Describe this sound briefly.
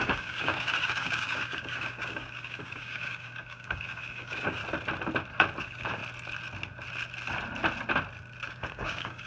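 Puppies scuffling and playing in a wire dog crate: irregular small knocks, scrapes and rustles of paws and bodies on the crate floor, bed and blankets, over a steady hum.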